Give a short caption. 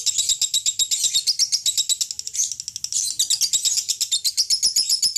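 Lovebird calling in a long, very rapid, high-pitched chattering trill, the 'ngekek' call.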